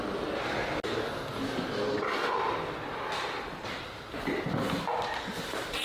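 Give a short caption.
Axle-bar deadlift reps at 260 kg.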